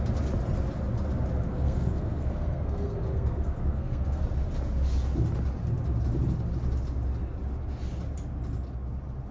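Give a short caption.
Low-floor city bus driving, heard from inside the cabin.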